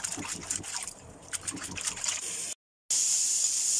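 Green beans being swished and rubbed by hand in a basin of water, with irregular splashing. It cuts off abruptly, and about three seconds in a steady sizzle starts as green beans and minced pork stir-fry in a steel wok.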